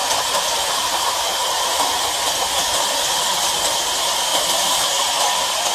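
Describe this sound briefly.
Vertical band sawmill blade cutting lengthwise through a thick timber plank as it is fed through by hand: a steady, high hiss that does not pause.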